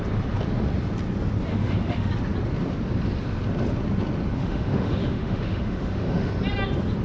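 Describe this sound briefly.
Steady low rumble of wind buffeting the microphone on an open airport apron.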